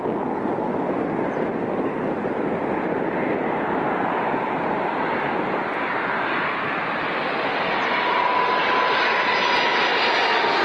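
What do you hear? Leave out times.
Lufthansa Airbus A330-300 twin-engine jet airliner on landing approach, gear down, passing low overhead.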